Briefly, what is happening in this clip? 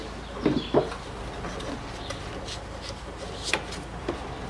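Plastic latches on a Smart Fortwo's air filter housing being pressed and snapped shut by hand.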